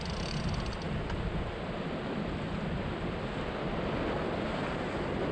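Ocean surf washing and breaking against shoreline rocks, mixed with wind buffeting the microphone; a steady rushing noise with a low rumble.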